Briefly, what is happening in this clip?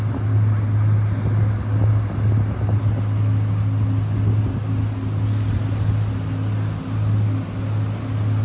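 A boat engine running with a steady low hum, with wind rumbling on the microphone.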